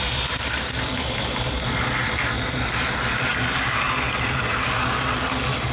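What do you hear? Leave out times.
Model Doraemon tram running around the diorama's track: a faint, steady whir and rattle of its small motor and wheels that swells and fades several times as it moves nearer and farther.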